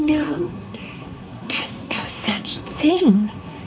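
A woman's voice speaking softly, mostly in a whisper, with a few short voiced, gliding sounds.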